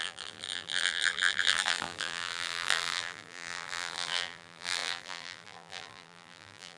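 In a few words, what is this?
bangle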